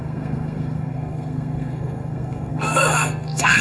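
A steady low hum, then about three seconds in a man's voice lets out a delighted exclamation, 'ja'.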